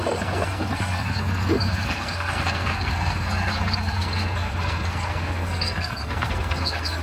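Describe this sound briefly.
Komatsu crawler bulldozer working under load as it pushes soil and rocks, its diesel engine running with a steady low drone over the rattle of its steel tracks.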